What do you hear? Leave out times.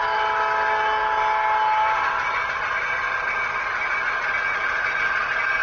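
ESU LokSound decoder in an HO scale EMD MP15AC switcher playing steady diesel engine sound through its small onboard speaker.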